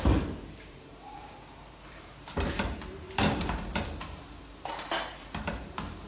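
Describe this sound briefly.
A slotted spatula clattering and scraping on a flat tawa griddle as a paratha is pressed and turned.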